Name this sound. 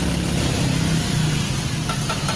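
engine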